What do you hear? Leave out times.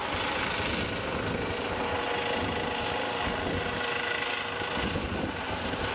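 Eurocopter EC135 rescue helicopter lifting off, climbing and flying away, with its rotors and turbines running.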